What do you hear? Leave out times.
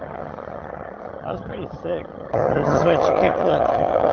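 Skateboard wheels rolling on smooth concrete, broken by sharp clacks of the board: tail pops, landings and the board hitting the ground on flip-trick attempts.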